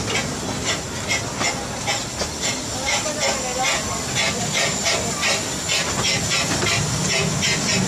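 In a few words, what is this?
steam locomotive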